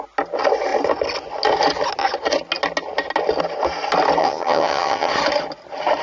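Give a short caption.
Underwater noise at the camera as a spearfisher moves and handles a speargun: two long stretches of dense crackling and scraping, with scattered clicks between and after them.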